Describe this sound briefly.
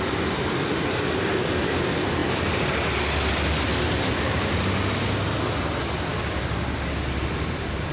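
Roadside traffic: buses and cars running and passing.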